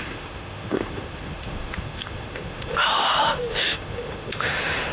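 A man drinking canned beer, with faint swallows and then a loud breathy exhale about three seconds in, after a long swig, followed by a second, shorter one.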